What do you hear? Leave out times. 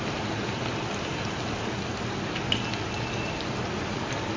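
Breaded chicken nuggets frying in hot oil in a pan: a steady sizzle dotted with small scattered pops and crackles.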